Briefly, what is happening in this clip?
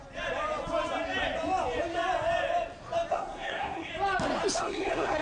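Men's voices calling out at ringside in a near-empty boxing arena.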